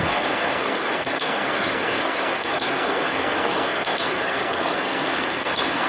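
Computer mouse clicking: five quick pairs of sharp clicks, about one pair every one and a half seconds, the first pair fainter.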